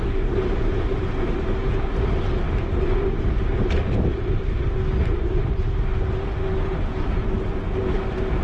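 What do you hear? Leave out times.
Steady wind rush on an action camera's microphone while cycling, with the rolling noise of a bicycle on a paved bike lane and a steady low hum underneath.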